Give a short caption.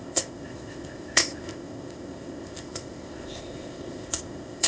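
A thin plastic craft sheet clicking and crinkling in the fingers as small 3D butterflies are worked out of it: a dozen or so irregular, sharp clicks.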